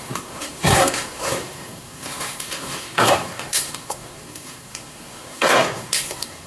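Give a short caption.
Hand tools and metal parts clinking and knocking on a bare diesel cylinder head during disassembly.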